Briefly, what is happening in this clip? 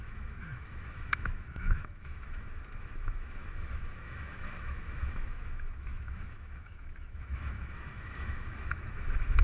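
Mountain bike riding down a rough dirt singletrack: wind buffeting the camera microphone and tyre noise over dirt, with several sharp knocks and rattles from bumps in the trail.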